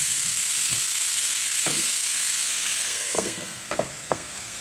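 Diced beetroot sizzling in hot oil in a frying pan with a steady hiss. A glass lid goes on with a few clinks about three and a half seconds in, and after that the sizzle is quieter and muffled under the lid.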